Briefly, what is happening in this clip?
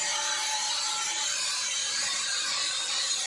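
Angle grinder running steadily with its disc ground against a sword blade: a steady motor whine under a continuous grinding hiss.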